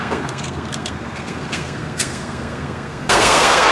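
A single handgun shot about three seconds in, loud enough to max out the recording, with the indoor range's echo ringing after it. The echo of an earlier shot fades away at the start, and a few faint clicks fall in between.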